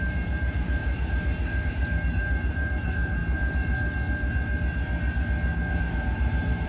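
EMD GP18 diesel locomotive approaching slowly at the head of a tank-car train: a steady, pulsing low engine rumble with a thin steady high tone over it.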